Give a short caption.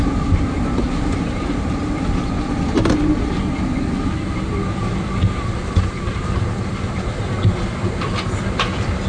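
Airliner cabin ambience: a steady hum of the ventilation system with a low constant tone, broken now and then by a few sharp knocks and clicks.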